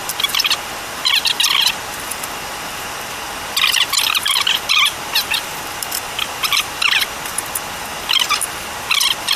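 Atari 1050 disk drive's eject mechanism being worked by hand, giving irregular bursts of short, high-pitched clicks and squeaks. Its metal catch has been sticking in its plastic guide and has just been oiled with sewing machine oil.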